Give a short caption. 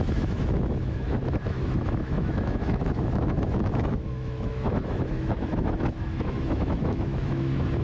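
Small aluminium boat's motor running steadily at speed through choppy sea, with spray splashing off the hull and wind buffeting the microphone.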